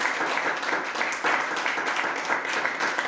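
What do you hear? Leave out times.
Audience applauding.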